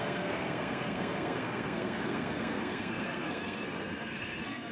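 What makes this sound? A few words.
freight train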